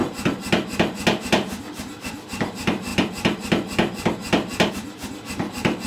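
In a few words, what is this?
power hammer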